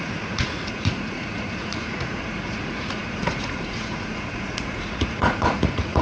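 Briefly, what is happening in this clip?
Small pieces of paper being folded and handled by hand on a wooden table.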